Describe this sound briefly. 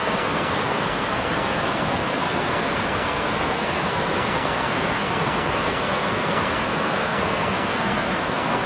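Fast mountain creek rushing over rocks.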